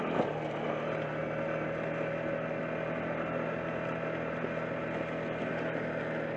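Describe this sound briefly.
ATV engine running at a steady low speed as the quad rolls along a rocky trail.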